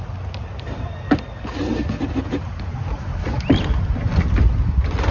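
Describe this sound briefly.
Lawn mower grass-catcher bag handled against the chicken coop's frame: several knocks and bumps.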